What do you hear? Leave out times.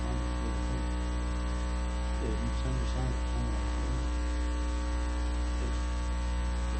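Steady electrical mains hum with a stack of constant buzzing tones. Under it, a faint, indistinct voice quietly prays now and then.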